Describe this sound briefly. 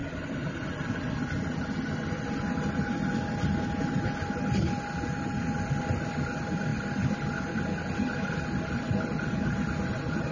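Rostock Mini delta 3D printer running a print: its stepper motors whir steadily over a constant hum with one held tone.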